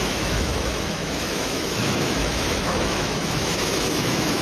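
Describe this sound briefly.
Water in a rooftop swimming pool sloshing in waves and spilling over its edge onto the deck as an earthquake shakes the building, a steady rushing that swells and eases a little.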